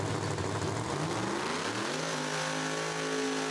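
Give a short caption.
Drag race car engine running steadily at low revs.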